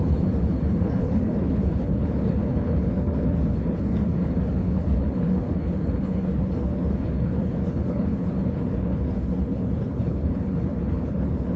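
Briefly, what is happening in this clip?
Cabin noise of a Boeing 787 decelerating along the runway just after touchdown: a loud, steady low rumble of engines and wheels that slowly dies down as the airliner slows.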